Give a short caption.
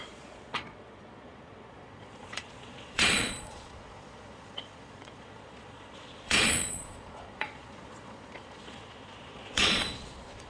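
Hammer blows on a handled top tool held on hot steel over an anvil.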